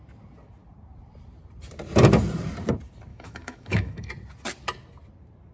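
A wooden drawer of an antique sideboard sliding shut, ending in a knock. It is followed by a few sharp knocks and clicks as a wooden cabinet door is handled and swung open.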